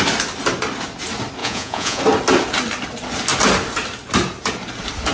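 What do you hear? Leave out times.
Gift wrapping paper crinkling and rustling in irregular bursts as it is picked at and pulled open by hand.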